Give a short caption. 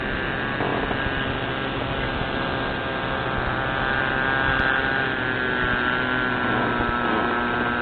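Motor of a radio-controlled model boat running steadily, heard from on board.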